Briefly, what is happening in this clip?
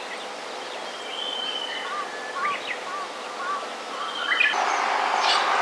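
Outdoor rural ambience: small birds chirping in short repeated calls over a steady background hiss.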